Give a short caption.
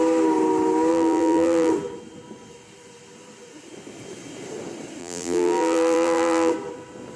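Steam whistle of Canadian National 2-6-0 steam locomotive #89, sounding several notes together in three blasts.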